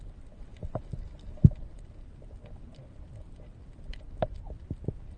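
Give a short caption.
Muffled underwater ambience heard through an action camera's waterproof housing.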